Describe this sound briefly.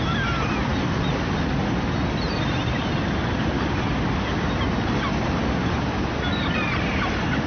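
A flock of gulls calling, short cries coming in scattered clusters over steady surf and wind noise.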